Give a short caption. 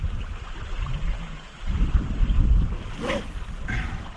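Wind buffeting the microphone in gusts, over the steady rush of a swollen river.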